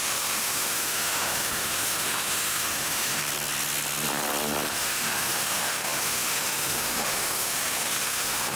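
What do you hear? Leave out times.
Pressure washer running, its wand's high-pressure water jet blasting into garden soil to tear out weeds.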